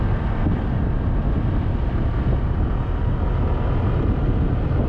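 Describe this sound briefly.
Wind buffeting the microphone over the steady drone of a motorcycle cruising.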